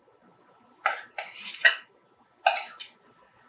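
A utensil scraping guacamole out of a stainless steel mixing bowl into a small bowl: about five short metallic scrapes and clinks against the steel, with pauses between them.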